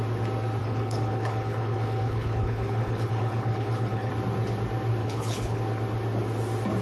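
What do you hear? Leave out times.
Steady electric hum and fan noise from an induction cooktop heating a wok of coconut milk.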